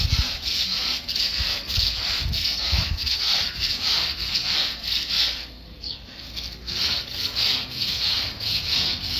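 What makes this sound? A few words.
rubbing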